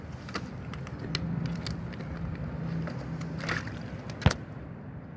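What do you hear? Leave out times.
Wet cat-food chunks sliding and plopping out of a tipped tin can onto a foam tray, with a few soft wet scrapes.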